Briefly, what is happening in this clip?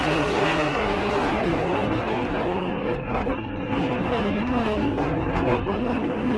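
KTM 350 EXC-F dirt bike's single-cylinder four-stroke engine running hard, its pitch climbing again and again in short revving pulls, under heavy wind noise on the helmet microphone.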